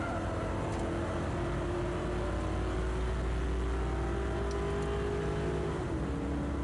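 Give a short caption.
Lincoln Mark VIII race car's 4.6-litre DOHC V8 heard from inside the cabin under throttle, its note slowly climbing.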